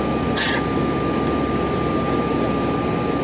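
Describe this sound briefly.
Airliner jet engines at climb power after takeoff, heard from inside the cabin.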